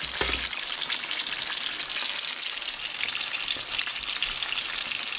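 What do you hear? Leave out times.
Cornmeal-battered crappie pieces frying in hot oil in a cast iron skillet: a steady crackling sizzle.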